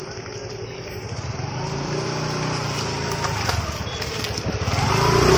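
Motor vehicles passing close by on the street, engines humming: one passes about one and a half seconds in, and a second, louder one near the end.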